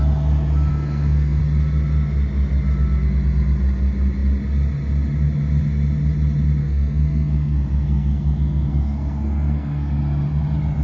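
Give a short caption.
Wheel loader's diesel engine running steadily under work.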